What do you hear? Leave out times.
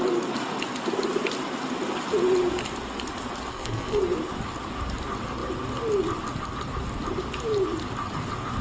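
Pigeons cooing, imitated with a human voice, a run of short bending calls over a faint hiss.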